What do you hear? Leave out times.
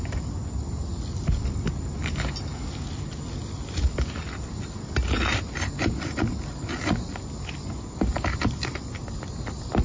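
Flat metal pry bar scraping and clicking under asphalt roof shingles as a shingle is worked loose and lifted, in irregular sharp taps and scrapes, a few louder than the rest.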